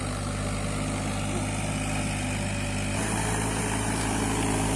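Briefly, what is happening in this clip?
Farm tractor's engine running steadily as it drags a levelling board through flooded paddy mud.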